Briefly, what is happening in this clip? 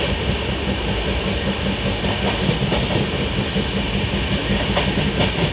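Indian Railways express passenger coach running on the line, heard from its open door.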